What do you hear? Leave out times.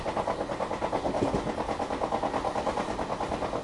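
Indian passenger train running at speed, heard from the open doorway: the steady rattle and clatter of the coach's wheels on the rails, with a few sharp clanks.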